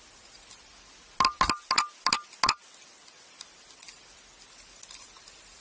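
Five sharp knocks in quick succession about a second in, from a king penguin's bill tapping against the camera. Faint scattered ticks sound around them.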